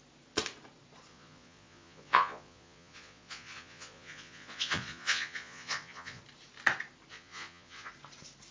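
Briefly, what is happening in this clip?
Hands tearing the plastic wrap off a toy surprise egg and crinkling the cellophane packet and paper leaflet inside.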